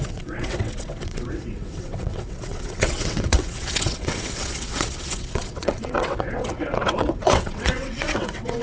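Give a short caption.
Cardboard trading-card blaster box being torn open and its wrapping crinkled, with rustles and sharp clicks of handling.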